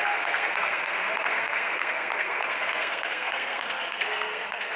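Spectators applauding, a dense patter of clapping that slowly fades toward the end.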